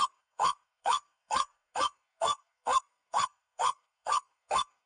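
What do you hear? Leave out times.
White-breasted waterhen calling.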